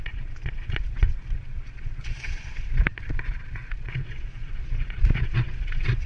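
Mountain bike running fast down a dirt singletrack: frequent irregular rattles, clicks and knocks from the bike over bumps, over a steady low rumble of wind on the microphone. A short hiss about two and a half seconds in.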